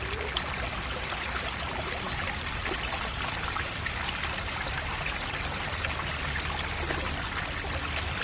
провулок Академіка Янгеля, Вінниця, Вінницька область, Україна - Alley12,7sound8thesoundoftheriver
Ukraine / Vinnytsia / project Alley 12,7 / sound #8 / the sound of the river